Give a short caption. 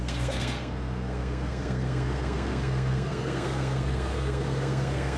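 Small forklift running, a steady low hum of its drive and hydraulics that gets louder as it reverses and lowers the container, with a few changes in level.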